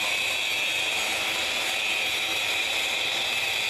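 Wall chaser cutting channels for electrical conduit into a wall, with a dust-extraction hose attached. It runs steadily, and the cutting gives a loud high whine.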